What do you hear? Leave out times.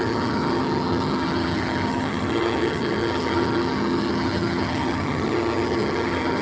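Upright vacuum cleaner switched on.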